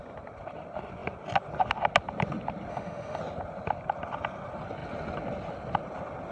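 Footsteps, scrapes and sharp knocks as someone clambers down a steep rock face, over a steady wash of sea waves.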